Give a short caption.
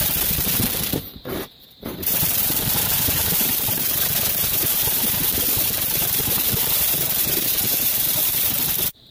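Sandpaper rubbing back and forth over a rusty steel hand saw blade, taking the rust off: a scratchy rubbing in long stretches, broken by short pauses.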